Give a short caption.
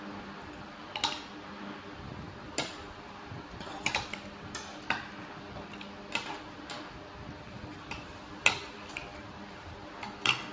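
Metal fork and spoon clinking against a bowl while noodle soup is eaten.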